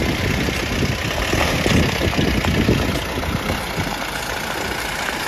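Mahindra Bolero 4x4 engine running at low revs as the SUV crawls over a boulder-strewn riverbed, with uneven low rumbling from the tyres on the rocks. It eases off slightly in the second half.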